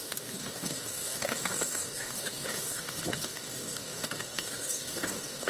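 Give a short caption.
Sped-up time-lapse sound of drywall ceiling patching: a steady hiss with many quick scrapes, clicks and short squeaky chirps from the work at the ceiling hole.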